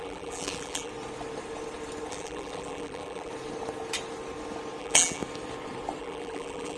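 Steel spoon scraping and clinking against a stainless steel puttu tube and bowl while scooping puttu flour into the tube: a few scattered clinks, one sharp loud clink about five seconds in, over a steady hum.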